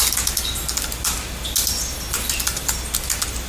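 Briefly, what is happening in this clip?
Typing on a computer keyboard: faint, irregular runs of quick key clicks broken by short pauses.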